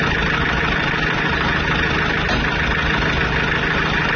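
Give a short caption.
Homemade sawmill's engine running steadily with a fast, even pulse, idling while the saw is not cutting.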